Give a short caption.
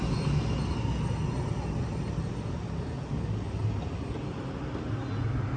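Bern city tram passing close by, its steel wheels rumbling on the rails. The sound swells as it goes by, with a few sharp clicks over the rail joints and a faint high whine, over steady street traffic.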